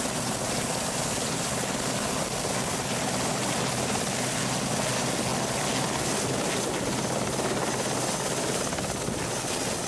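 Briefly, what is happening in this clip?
Westland Sea King helicopter's twin turboshaft engines and main rotor running at close range, a steady loud rush with a thin high whine.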